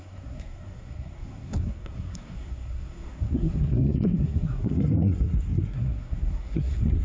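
Wind buffeting the microphone: a low rumble that gusts much louder about three and a half seconds in, in uneven surges.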